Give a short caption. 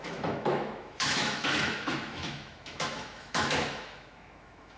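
Plastic containers knocked and clattered on a bathroom sink counter as they are handled, in several clusters of sharp knocks.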